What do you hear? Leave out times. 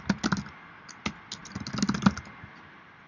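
Typing on a computer keyboard: quick runs of keystrokes.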